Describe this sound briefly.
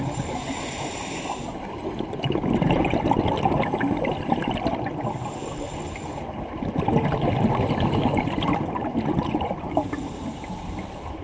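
Scuba diver breathing through a regulator underwater: a short hiss on each inhale.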